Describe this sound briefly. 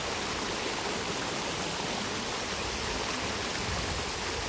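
Water cascading from a swimming pool's waterfall feature and splashing onto the water and pool edge, heard up close as a steady loud rush.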